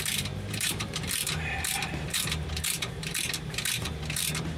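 Socket ratchet wrench clicking in a steady rhythm, about two strokes a second, as it is swung back and forth tightening the nut of an exhaust pipe clamp at the turbocharger outlet.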